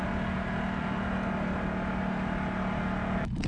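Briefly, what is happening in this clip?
A side-by-side UTV engine running at a steady speed, heard from on board.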